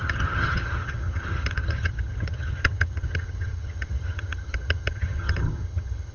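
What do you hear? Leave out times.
Skis swishing through deep powder snow on a downhill glide, with wind rumbling on the camera microphone and scattered sharp clicks.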